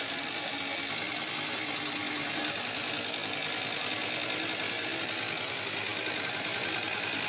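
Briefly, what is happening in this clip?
Steady engine noise from a vehicle running nearby.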